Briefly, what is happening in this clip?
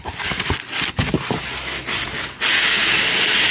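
Utility knife slicing through packing tape and cardboard, with irregular scrapes, rustles and clicks as the box flaps are handled.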